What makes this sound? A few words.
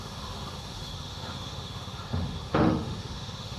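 log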